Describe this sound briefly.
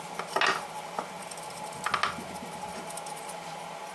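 Wooden rifle stock being handled on a wooden workbench while a finish is rubbed into it with a gloved hand: scattered light knocks and clicks.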